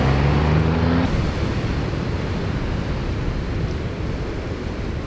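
A low, steady engine-like hum cuts off abruptly a little over a second in. It gives way to a steady rush of wind and ocean surf.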